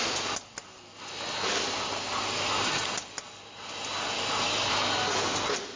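Pull-up diaper making machine running: a steady low hum under a rushing noise that swells and drops away every few seconds, with a few sharp clicks.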